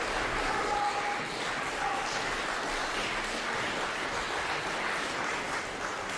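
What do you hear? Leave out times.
Audience applauding in a concert hall.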